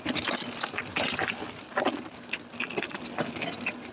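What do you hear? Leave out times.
Carrera Hellcat mountain bike rattling and clattering as it is ridden over a rough trail, with irregular knocks and jangles from the chain and frame on each bump.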